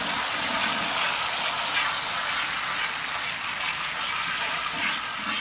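Butter, brown sugar and cream sizzling and bubbling in a hot frying pan as a caramel sauce cooks, with a spatula stirring through it. The sizzle is steady and somewhat stronger at first.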